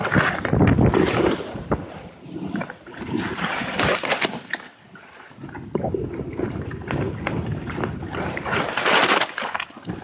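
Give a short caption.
Skis sliding and scraping over snow through a run of turns, an uneven series of swishes.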